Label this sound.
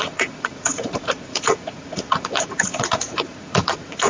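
computer keyboard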